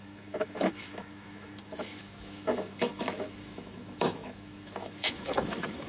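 Small plastic clicks and taps from wiring connectors being handled and pushed together on a plastic headlight housing, scattered and irregular, the sharpest one about four seconds in.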